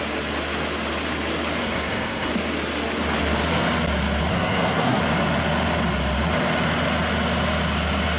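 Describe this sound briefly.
Pindad Excava 200 excavator's Deutz six-cylinder turbo-diesel engine running steadily under working load.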